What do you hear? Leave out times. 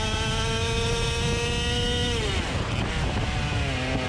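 Racing kart engine running hard.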